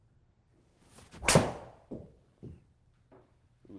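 Golf driver striking a ball at full swing: one sharp crack about one and a half seconds in, followed by two softer thuds.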